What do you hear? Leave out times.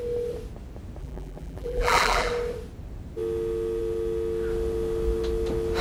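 Telephone ringback tone heard through the phone's earpiece: two double rings in the British ring-ring pattern.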